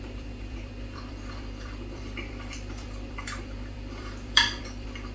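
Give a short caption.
A man chewing a mouthful of curry and rice in a quiet room, with a few faint irregular clicks of cutlery on a plate.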